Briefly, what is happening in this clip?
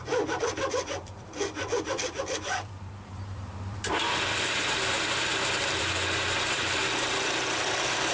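Cocobolo pen blanks spinning on a lathe being cut down from square to round: a tool scraping the wood over the lathe motor's steady hum.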